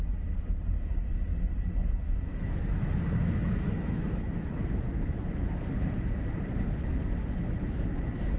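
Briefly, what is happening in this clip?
Steady, loud low rumble of a 500 series Shinkansen bullet train running, heard from inside the car.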